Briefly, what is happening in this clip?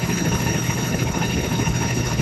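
IFB Senorita WXS front-loading washing machine running mid-cycle: a steady, unchanging mechanical hum and vibration, a low drone with a few constant whining tones above it.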